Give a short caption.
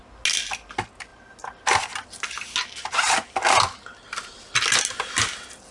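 A screwdriver and small screws clicking and clattering against a laptop's plastic bottom case as the back screws are undone and lifted out, with screws dropped into a plastic parts box.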